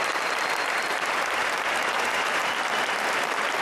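Audience and performers applauding, a dense, steady clapping.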